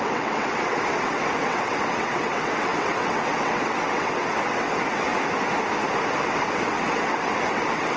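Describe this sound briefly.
Steady, loud rushing of a whitewater river pouring over a rocky drop, the river running high with snowmelt and recent rain.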